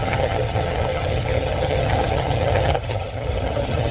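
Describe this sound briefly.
Mountain bike ridden along a path: wind buffeting the camera microphone as a steady low rumble, with tyre noise and the bike rattling over the rough surface.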